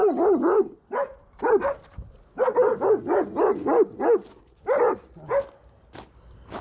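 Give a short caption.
Dogs barking persistently in rapid runs with short pauses between: guard-dog barking, alarmed by a stranger passing the property.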